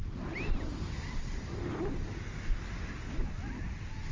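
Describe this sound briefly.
Small waves breaking and washing up a sandy shore, with wind buffeting the microphone in gusts.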